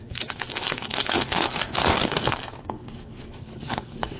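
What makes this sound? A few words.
foil wrapper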